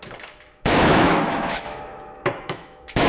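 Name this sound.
rifle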